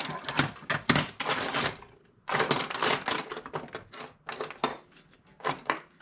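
Metal hand tools and small parts clinking and clattering as they are rummaged through in a tool tray, in irregular runs of clanks with short pauses between.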